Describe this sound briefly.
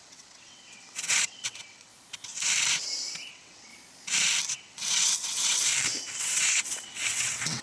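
Irregular bursts of rubbing and scraping right against the microphone, like hands shifting on a handheld camera.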